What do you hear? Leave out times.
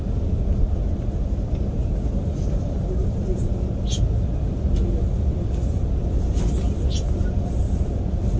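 Steady low rumble of a Yutong Nova coach cruising at highway speed, engine and road noise heard from inside the cabin, with a few faint ticks.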